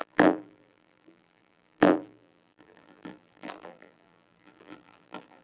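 Two sharp knocks of wood against the wooden workbench, then a run of light, irregular taps and clicks as small hand tools work at a walnut gunstock blank.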